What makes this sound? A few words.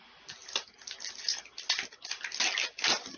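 card pack wrapper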